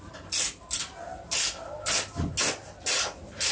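Ratchet wrench being worked in short strokes, giving a brief burst of clicking about twice a second as a bolt is turned.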